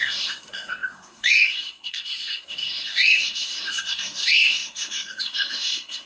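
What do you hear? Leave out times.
Cockatiels calling while mating.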